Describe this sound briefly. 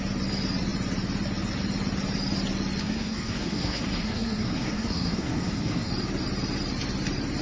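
Crickets chirping in a steady run of short, evenly repeated high-pitched pulses, over a faint low steady hum.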